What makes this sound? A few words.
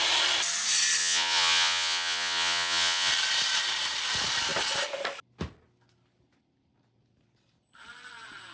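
circular saw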